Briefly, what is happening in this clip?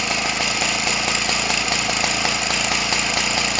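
Homelite 25 cc two-stroke engine, fitted with a Zama carburetor and an 18x6 propeller, running smoothly at a steady speed.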